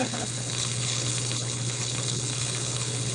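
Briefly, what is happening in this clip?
TIG welding arc buzzing steadily while a metal intercooler pipe bend is welded.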